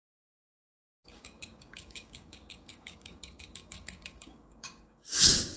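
Metal fork beating eggs in a glass bowl, clinking against the glass about six times a second for about three seconds. Near the end there is one brief, louder rush of noise.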